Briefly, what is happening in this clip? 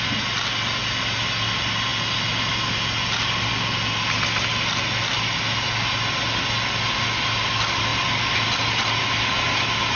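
Steam locomotive giving off a steady hiss with a few held whistling tones, growing gradually louder.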